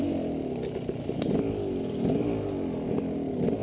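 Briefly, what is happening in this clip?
Off-road dirt bike engine running hard, its pitch rising and falling as the throttle is opened and closed, heard from the rider's helmet.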